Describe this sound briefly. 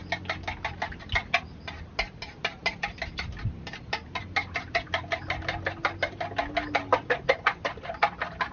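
Egg being beaten with a fork in a ceramic plate.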